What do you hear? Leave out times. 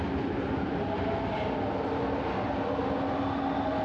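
Inside a Bombardier Innovia ART 200 metro car: a steady hum from the stationary train.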